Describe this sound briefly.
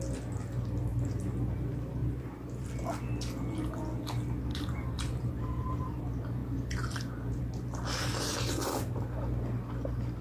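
Close-up eating sounds of palabok noodles and fried calamares: chewing and biting, with scattered sharp clicks.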